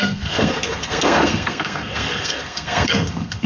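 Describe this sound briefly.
Metal clinks and knocks of a clutch pressure plate and disc being handled and shifted against the flywheel while they are lined up with a clutch alignment tool.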